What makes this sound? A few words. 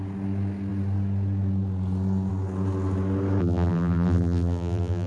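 lawn mower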